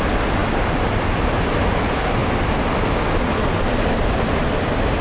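Large waterfall in heavy flow, a steady rushing noise with no breaks, weighted toward the low end.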